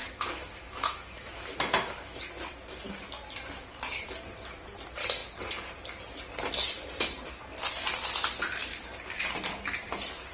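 Fuchka (pani puri) being eaten by several people: scattered small cracks and crunches of the crisp hollow shells being broken open and bitten, with clinks of spoons and shells against plates and bowls. The sounds come irregularly and fairly quietly.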